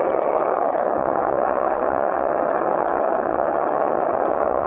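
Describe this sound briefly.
Skateboard wheels rolling fast on an asphalt street, a steady, loud rolling noise.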